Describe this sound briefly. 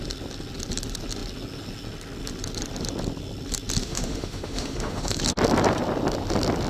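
Gravel bike rolling over a loose, stony gravel track: tyres crunching on the stones, with frequent clicks and rattles from the bike.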